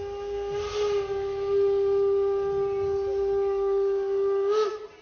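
Narrow-gauge steam locomotive's whistle blowing one long, steady note, with a rush of steam about a second in. The note bends in pitch and cuts off near the end.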